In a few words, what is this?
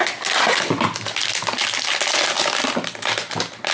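foil bag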